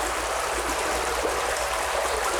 Lithuania, Radeikiai, river in the tube
small river in the tube under the road. some low tones heard - its traffic of distant magistral road